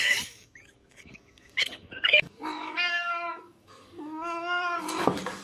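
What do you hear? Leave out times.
A cat yowling in long, drawn-out calls with something held in its mouth.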